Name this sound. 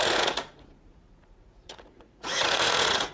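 cordless drill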